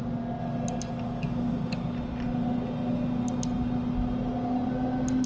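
Scattered light clicks from a computer mouse and keyboard, mostly in quick pairs, over a steady low hum.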